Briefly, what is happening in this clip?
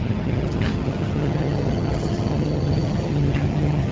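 A motor vehicle engine running steadily at idle.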